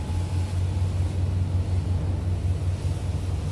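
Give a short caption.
Pilot boat's engine running at speed with a steady low drone, over the rushing of the churning wake and waves.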